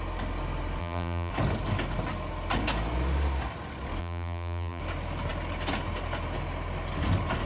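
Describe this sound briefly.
Acco side-loader garbage truck's diesel engine running as the truck pulls up to the kerb, with the engine note rising and falling and short hisses of air brakes.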